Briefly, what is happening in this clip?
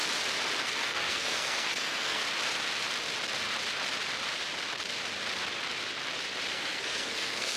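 ATV (quad bike) running along a gravel dirt track.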